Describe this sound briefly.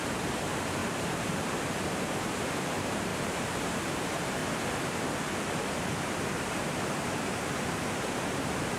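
Fast water rushing over rocks, a loud, even, unbroken rush of whitewater.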